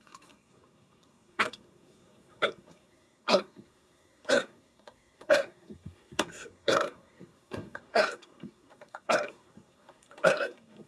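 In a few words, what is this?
belching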